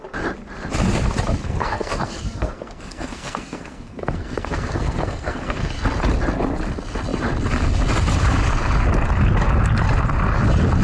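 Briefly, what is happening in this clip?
Enduro mountain bike descending a steep, rocky forest trail covered in dry leaves: tyres crunching over leaves and stones, the bike rattling and knocking over rocks, with wind buffeting the microphone.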